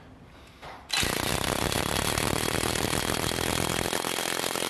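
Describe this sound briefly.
Two cordless impact wrenches, a DeWalt DCF894 and a Parkside PASSK 20 Li A1, hammering together as they drive long screws into a wooden log.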